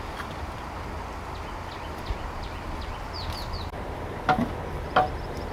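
Two sharp, hollow knocks of bamboo poles striking the bamboo frame, under a second apart near the end, over faint outdoor background with a few short bird chirps just before.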